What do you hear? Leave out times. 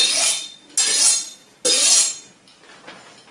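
Kitchen knife being sharpened.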